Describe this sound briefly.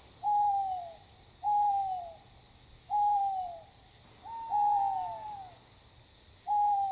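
Owl calls.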